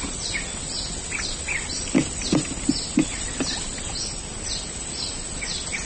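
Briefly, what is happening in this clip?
Steady high-pitched insect drone from the swamp forest.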